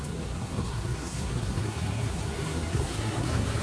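Steady low rumble of street traffic with an even background hiss; a few faint small ticks come through.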